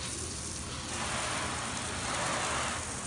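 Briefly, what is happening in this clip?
Garden hose spray nozzle spraying water onto a car's painted body and window glass.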